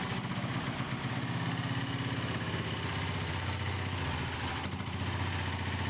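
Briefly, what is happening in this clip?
Single-cylinder diesel engine of a diesel-converted Royal Enfield Bullet motorcycle being started.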